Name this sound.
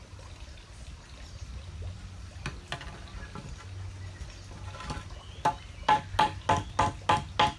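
hammer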